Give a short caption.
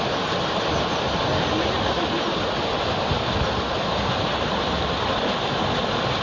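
Steady rushing of fast-flowing river water.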